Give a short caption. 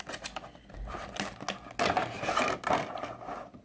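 Clear plastic packaging being pried open and handled: scattered sharp clicks and crackles with rustling.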